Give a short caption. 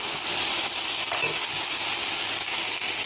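Half-boiled rice sizzling in hot oil and melted sugar in a nonstick frying pan, a steady hiss, while a spatula stirs it.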